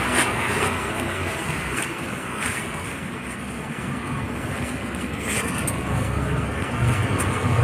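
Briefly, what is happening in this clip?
A motor vehicle passing on a road.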